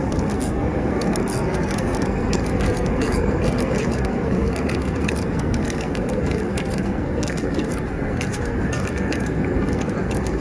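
Steady low rumble of wind and surroundings at the shore, with faint light rattling ticks from a spinning reel being cranked to retrieve a lure.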